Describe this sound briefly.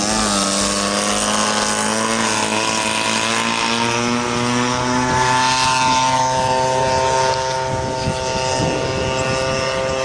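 A 40cc DLE two-stroke petrol engine on a radio-controlled model plane running at high throttle through the takeoff and climb.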